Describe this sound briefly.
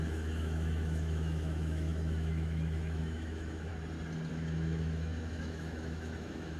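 EGO battery-electric zero-turn mower running across a lawn.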